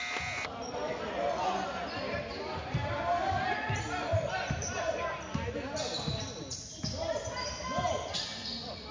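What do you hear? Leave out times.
Basketball game in a reverberant gym: the ball bouncing on the hardwood, sneakers squeaking and players' and spectators' voices.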